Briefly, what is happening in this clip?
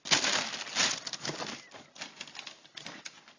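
Tissue paper crinkling and rustling in irregular bursts as a sneaker is unwrapped and lifted out of its shoebox.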